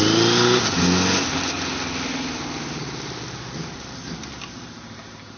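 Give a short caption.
Kawasaki Z1000 LTD's air-cooled inline-four running under way.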